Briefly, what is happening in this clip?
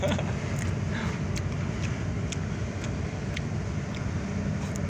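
Large cargo ship's engine running as it passes close by, a steady low drone with a constant hum, mixed with wind on the microphone.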